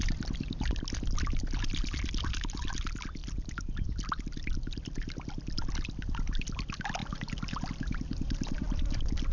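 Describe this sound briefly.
Water splashing and pouring over a steady low rumble with a fast, even pulse.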